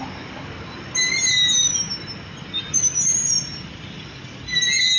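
Playground swings squeaking as two children swing high. The high, slightly bending squeal recurs about every one and a half to two seconds, in step with the swing strokes.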